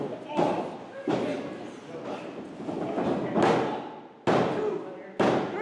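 Sharp thuds and slaps on a wrestling ring's mat, five in all, the last three about a second apart and the loudest two near the end. The last three fit a referee slapping the mat for a pin count.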